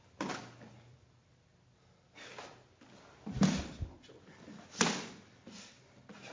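A run of about six sharp slaps and thuds from a karate sparring exchange: arm blocks and strikes meeting, and feet stepping and stamping on a wooden dojo floor. The loudest and heaviest hit comes about halfway through.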